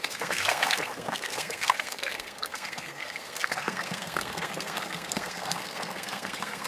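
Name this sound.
water pouring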